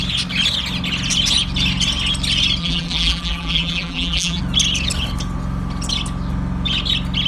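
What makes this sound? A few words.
budgerigar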